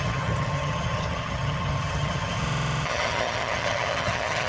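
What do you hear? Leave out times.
Large tractor's diesel engine running steadily under load, pulling a disc harrow through stubble.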